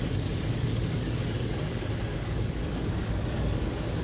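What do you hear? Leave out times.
Automatic car wash spraying water over a car, heard from inside the cabin: a loud, steady rush of spray on the glass and body, with a steady low hum underneath.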